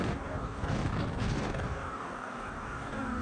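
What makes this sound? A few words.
engine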